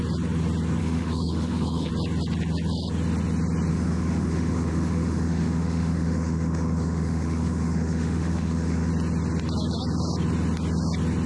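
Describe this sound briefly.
Light aircraft's piston engine running steadily in flight, heard from inside the cabin as an even, unchanging drone.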